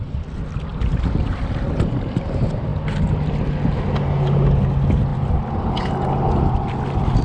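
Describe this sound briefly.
Wind buffeting the microphone in a steady low rumble.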